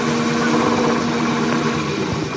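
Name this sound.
lathe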